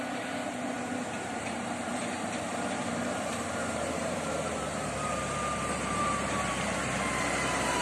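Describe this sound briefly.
Mitsubishi Fuso diesel truck driving up the road and passing close, its engine growing steadily louder as it approaches.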